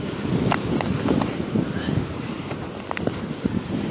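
Plastic hand trowel digging into loose beach sand to unearth a metal detector target, with scrapes and several sharp clicks, over steady wind noise on the microphone.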